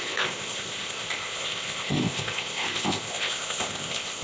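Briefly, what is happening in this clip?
Half cake (kangumu) pieces deep-frying in hot oil.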